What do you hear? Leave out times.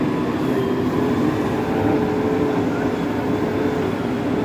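JCB 4DX backhoe loader's diesel engine running steadily with a constant hum while the backhoe works its bucket.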